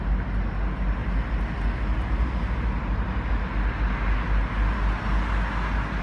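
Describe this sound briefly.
Pacific National G class diesel-electric locomotive hauling a freight train, its engine giving a steady low rumble as it approaches.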